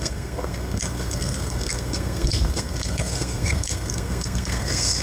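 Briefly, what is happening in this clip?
Close-up eating sounds: crisp bites and wet chewing of raw bird's eye chilies and raw napa cabbage leaves, with sharp mouth clicks and bursts of crunching scattered throughout.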